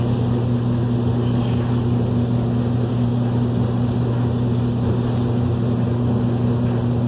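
Steady low mechanical hum, even in level throughout.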